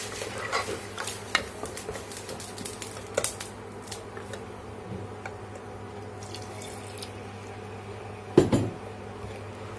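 Steel ladle stirring a thin, watery curry in an aluminium pressure cooker: liquid sloshing with scattered clinks and scrapes against the pot, and louder knocks at the start and about eight and a half seconds in. A steady low hum runs underneath.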